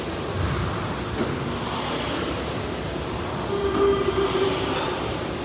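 Steady rushing gym room noise, with heavy breaths from a man under a loaded barbell during back squats swelling about every second and a half, and a brief low hum about four seconds in.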